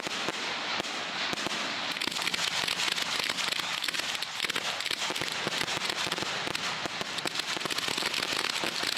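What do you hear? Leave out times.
1.3G display fireworks going off in a dense, continuous barrage of rapid crackling reports and bangs.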